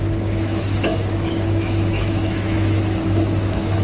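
A batter-coated chapati piece shallow-frying in oil on a flat tawa: a steady sizzle, with a low steady hum underneath and a few faint light clicks.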